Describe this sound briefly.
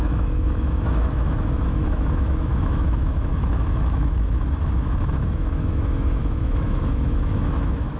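Honda CRF250L's single-cylinder four-stroke engine running under way.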